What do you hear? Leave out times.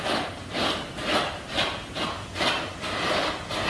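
A dog grooming brush with fine wire pins stroking through a poodle's dense curly coat.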